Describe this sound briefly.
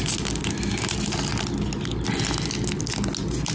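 Foil wrapper of a 2001 Upper Deck golf card pack crinkling as hands squeeze and handle it, with many irregular sharp crackles.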